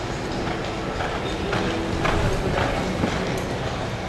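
A horse's hoofbeats on arena dirt, landing about twice a second and loudest a little past halfway as it passes close.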